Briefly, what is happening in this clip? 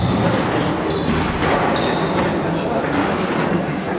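Squash rally.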